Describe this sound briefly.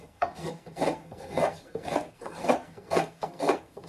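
Hand carving knives shaving green walnut: a hook knife scooping the ladle's bowl and a straight carving knife paring the handle.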